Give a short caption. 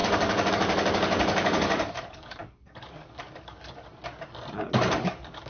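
Electric sewing machine stitching at a steady fast rate.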